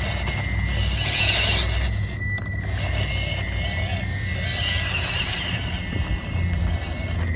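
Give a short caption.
Small 1:16 scale RC crawler truck with a 260 brushed electric motor, whining steadily as it drives, with its tyres scraping and crunching over rock and gravel in several short bursts, over a steady low rumble.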